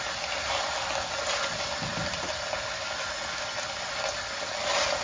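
Chicken and onions sizzling softly in a clay handi over a lit stove: a low, steady hiss with a few small crackles.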